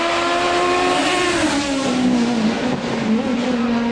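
Sports prototype race car engine running at high revs up the hill, its note dropping in steps about a second and a half and two seconds in, then holding steady at a lower pitch as the car passes.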